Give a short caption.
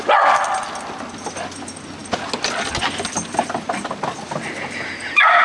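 Small dog barking excitedly in short, sharp yaps while jumping up at a hand during play.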